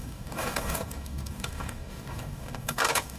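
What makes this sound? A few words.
fish scaling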